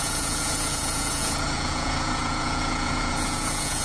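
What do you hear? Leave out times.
A small motor hums steadily.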